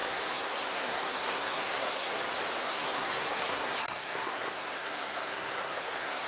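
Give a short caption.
Heavy downpour pouring steadily onto wet pavement and trees.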